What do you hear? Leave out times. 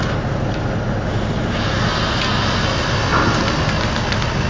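Steady low engine rumble from the car ferry Okesa Maru as it berths, with a few faint ticks.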